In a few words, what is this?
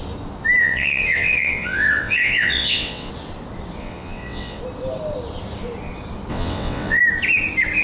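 songbird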